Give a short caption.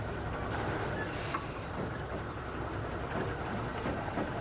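Heavily loaded truck's diesel engine running, heard from inside the cab as the truck pulls away from a toll booth. Steady engine and road noise.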